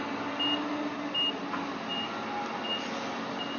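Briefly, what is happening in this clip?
A dump truck's reversing alarm beeps steadily at an even pace over its diesel engine running.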